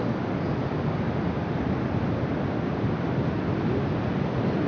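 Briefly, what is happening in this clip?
Steady rush of wind buffeting the microphone, mixed with the wash of distant breaking surf.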